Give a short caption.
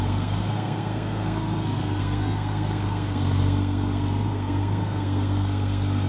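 Diesel engine of a JCB backhoe loader running steadily as it digs and loads soil, its pitch shifting slightly a few times as the load changes.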